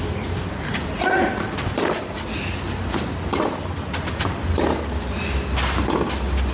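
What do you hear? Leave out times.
Tennis ball struck by racquets in a rally on a clay court: six crisp hits.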